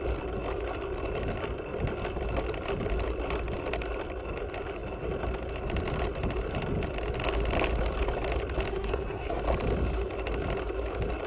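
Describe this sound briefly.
Wind buffeting the camera's microphone and mountain-bike tyres rolling over a dry dirt trail, heard as a steady, rumbling noise.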